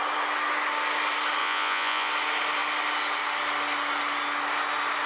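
Electric hand power planer running steadily while cutting along a laminated wooden paddle blade, rough-shaping it with full-length passes.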